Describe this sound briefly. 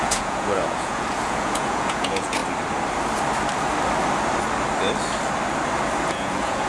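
Steady airliner cabin noise inside an Airbus A330-300: a constant hiss and rumble with a few faint clicks scattered through.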